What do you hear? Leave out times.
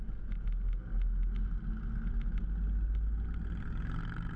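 Motorcycle engine running while riding, under a heavy low rumble.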